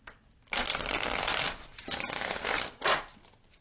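A deck of tarot cards being shuffled overhand by hand, a dense papery rustle of cards sliding and slapping together for about two seconds, then one short sharp snap about three seconds in.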